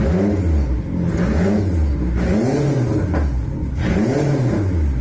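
Yamaha 115/80 jet outboard revved up and back down about four times in quick throttle blips, picking up cleanly each time: a check that the throttle is responsive.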